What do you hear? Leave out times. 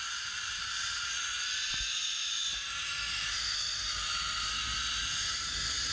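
Zipline trolley running along the steel cable: a steady high-pitched whirring whine over a rushing hiss, with a low rumble of wind.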